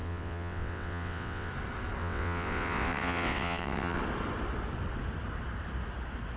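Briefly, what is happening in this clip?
Two road vehicles driving past close by over a steady outdoor rumble.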